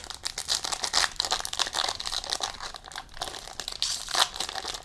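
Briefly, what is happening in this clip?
Foil hockey card pack torn open and peeled apart by hand.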